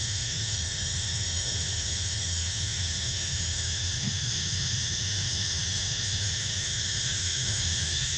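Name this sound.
cicada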